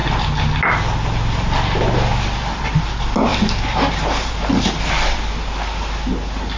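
Scattered light knocks and clicks of objects being handled in a small room. The sharpest comes about a second in and another about three and a half seconds in.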